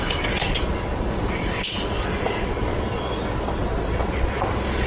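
A hand kneading flour moistened with ghee, honey and condensed milk on a ceramic plate: soft squishing and rustling, with a few light clicks of fingers against the plate and one sharp scratchy scrape about two seconds in.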